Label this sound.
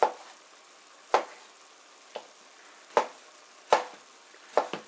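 knife chopping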